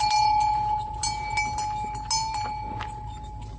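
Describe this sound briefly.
Cowbell clanking irregularly.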